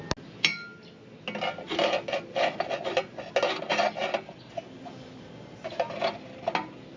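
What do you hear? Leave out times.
Metal parts of a homemade welding clamp jig clinking and knocking as it is handled and adjusted, in irregular runs of rapid clinks with short metallic ringing.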